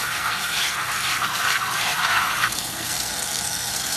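Kitchen tap running, its stream splashing onto poblano peppers in a plastic colander in the sink. The splash changes character a little under three seconds in.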